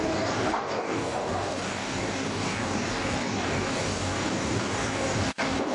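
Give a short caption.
Sawmill lumber transfer chain conveyors and mill machinery running with a loud, steady noise as boards are carried across the deck.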